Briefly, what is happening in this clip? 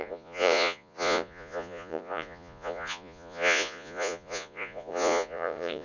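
Mukbang eating sounds: biting and chewing braised pork knuckle, with many short, irregular mouth smacks and clicks throughout.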